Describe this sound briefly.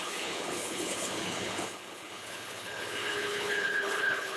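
A COASTER commuter train of bi-level passenger cars passing at speed on the rails, growing louder as it comes by and fading as it goes. Wheels rumble and clack on the track.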